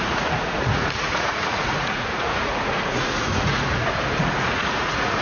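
Ice hockey play: a steady scraping hiss of skates on the ice, with a few faint sharp clicks of sticks or puck.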